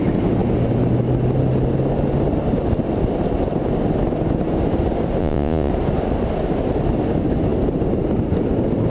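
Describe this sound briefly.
Daihatsu Charade engine revving up and easing off again and again as the car is driven hard, buried in heavy wind rush on a camera mounted outside the car.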